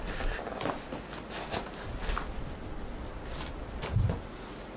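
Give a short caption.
Scissors snipping and scraping at packing tape on a cardboard box: scattered faint clicks and scrapes.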